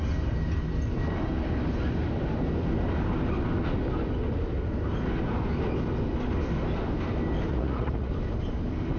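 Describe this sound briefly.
Moving BNSF freight train, heard from aboard a car as a steady low rumble.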